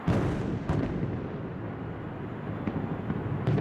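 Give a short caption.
Aerial firework shells bursting in a dense, rapid barrage of bangs and crackle.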